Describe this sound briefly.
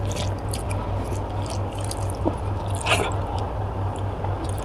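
Close-miked chewing of a rice meal eaten by hand, with scattered soft crunches and wet mouth clicks. A steady low hum runs underneath.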